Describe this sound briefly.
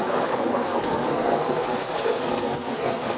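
Heavy rain pouring down in a thunderstorm.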